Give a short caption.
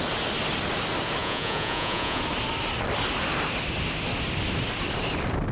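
Speedboat running fast: a steady rush of wind on the microphone and the hiss of the churning wake, with the outboard motor running under it.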